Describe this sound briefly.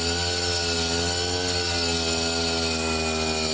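Brush cutter engine running continuously, driving a circular blade that rips thin wooden strips, its pitch sagging and recovering over and over as the wood loads the blade.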